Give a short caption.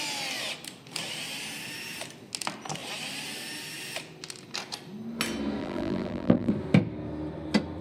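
Cordless drill driving screws through a steel bracket into a melamine panel.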